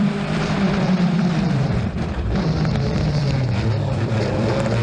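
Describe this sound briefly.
Rally car engine running hard under load.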